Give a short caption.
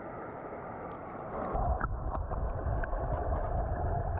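Clear river water rushing over rocks, heard from above the surface.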